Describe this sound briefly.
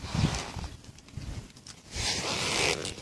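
Puppies scuffling on bare dirt close to the microphone: faint scratchy rustles and soft thumps.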